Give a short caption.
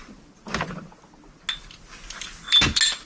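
Ratchet handle clicking as it turns the forcing screw of a gear puller and bearing splitter, pulling a carrier bearing off a differential carrier.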